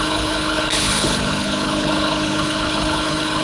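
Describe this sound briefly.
Electric vacuum pump of a home-made desoldering rig running with a steady hum.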